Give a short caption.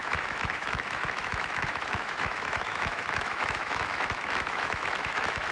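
Studio audience applauding: many people clapping steadily, the applause holding at an even level without letting up.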